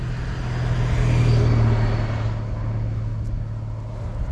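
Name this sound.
car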